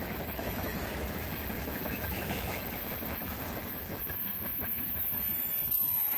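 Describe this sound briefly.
VL10U electric locomotive sounding its horn as it approaches.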